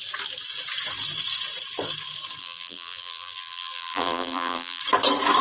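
Solid ghee sizzling with a steady hiss as it melts in a hot aluminium pot, stirred by a metal slotted spoon; the stirring and scraping against the pot get louder from about three and a half seconds in.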